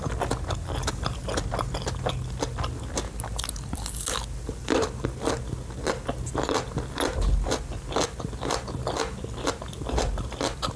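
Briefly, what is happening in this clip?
Close-miked crunchy chewing of Thai green papaya salad with raw vegetables.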